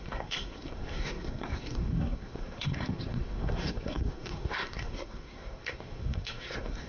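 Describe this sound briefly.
Close-miked eating: biting, tearing and chewing meat on the bone, with irregular sharp crunches and smacking clicks throughout.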